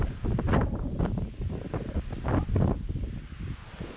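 Strong gusting wind buffeting the microphone, rising and falling irregularly.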